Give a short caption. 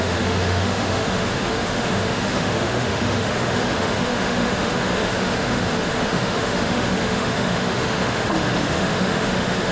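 Steady background rumble of city traffic and construction-site machinery with a constant low hum, and one short knock late on.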